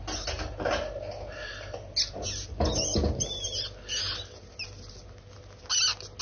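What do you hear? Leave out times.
Pet rats squeaking over and over.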